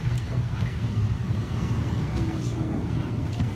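A car's engine running, heard as a steady low rumble from inside the cabin.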